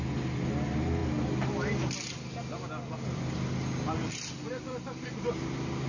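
A steady low engine hum, with people talking over it and two short hisses.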